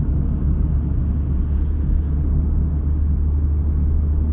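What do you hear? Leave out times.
Steady low rumble of a car's engine and tyres on the road, heard from inside the cabin while driving at motorway speed.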